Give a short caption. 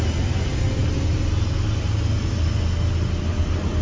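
Tata heavy-haul truck's diesel engine running with a steady low drone as the truck and its long trailer pass close by, with tyre noise on the wet road over it.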